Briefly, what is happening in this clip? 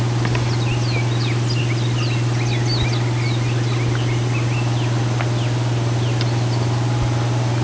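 Small birds chirping over and over in short, quick calls, over a steady low hum.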